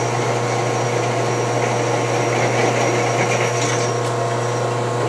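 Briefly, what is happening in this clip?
Drill press motor running with a steady hum, the spindle turning without the bit touching the work.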